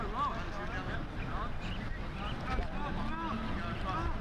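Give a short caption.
Wind buffeting the microphone in a steady low rumble, with short shouted calls from voices further off breaking through it again and again.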